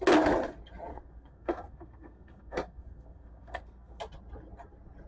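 Plastic housing of an HP Photosmart C4480 printer being pried loose and lifted off: a loud plastic clatter just after the start, then scattered light clicks and knocks as the parts are handled.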